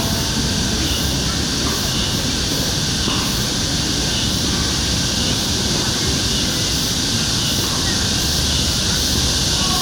대한민국 서울특별시 서초구 양재2동 235-1 - Yangjae Citizens Forest, Summer, Cicada
Yangjae Citizens Forest, Summer, Cicada
양재 시민의 숲, 매미